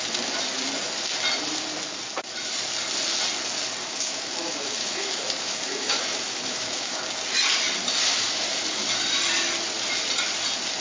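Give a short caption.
Food sizzling on a teppanyaki steel griddle.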